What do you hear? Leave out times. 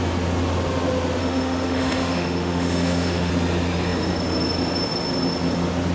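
Steady electrical hum of a stationary E257 series 5000 electric train at the platform.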